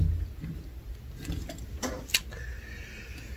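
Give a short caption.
Light handling noises at a wooden table.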